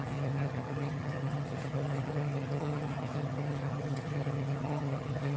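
A steady low hum, with a baby giving one short vocal sound near the end.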